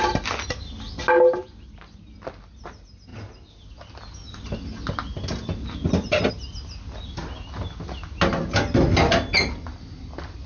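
A series of knocks and clunks from work on a Citroën 2CV as its bonnet is lowered. The loudest comes about a second in and a cluster follows near the end, with birds chirping in the background.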